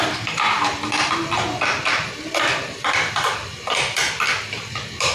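A metal spoon clinking and tapping against steel cooking pots and containers: a run of light, irregular clicks, two or three a second.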